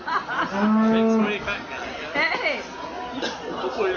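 A Holstein cow mooing once, a single short call of under a second, about half a second in.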